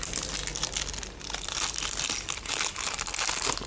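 A plastic snack packet crinkling as it is handled and tipped out, a quick irregular crackle throughout, busiest near the end.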